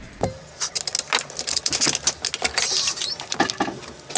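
Machine screws, washers and plywood plates being handled on a wooden workbench: a quick irregular run of small clicks and clinks.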